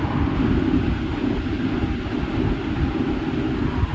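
A steady, low background rumble with no clear events.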